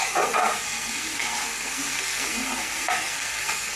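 Metal spatula scraping and clinking against a metal kadai as chopped drumstick flowers and potatoes are stirred, over a low steady sizzle of frying. There is a cluster of scrapes about half a second in and a sharp clink about three seconds in.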